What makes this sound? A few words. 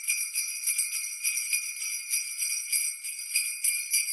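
sleigh bells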